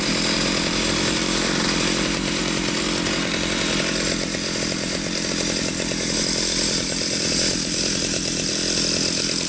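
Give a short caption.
Stihl 051AV chainsaw's two-stroke engine running steadily with its bar and chain removed.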